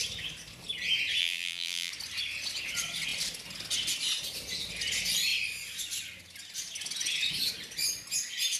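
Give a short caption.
A flock of budgerigars chattering and chirping in a continuous dense warble while feeding on fresh grass.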